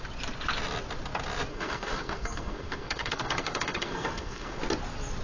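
A rapid run of ratchet-like clicks, about fifteen in a second, about two and a half seconds in, with a few scattered single knocks around it from handling a small sailboat's mast and rigging.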